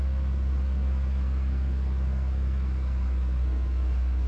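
Small fishing boat's engine running steadily at speed, a loud even low drone, with the rush of water from the wake over it.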